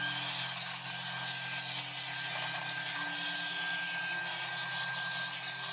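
Shop vacuum running with a steady whine, its hose sucking up wood shavings and sawdust from a planer thicknesser's outfeed tray and the bench.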